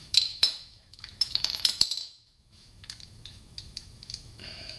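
Metal clinks and clicks of a ratchet and hex bit socket against a motorcycle's rear brake caliper as the caliper pin is unscrewed. Two sharp clinks about half a second in, a quick cluster of them around two seconds, then lighter scattered ticks.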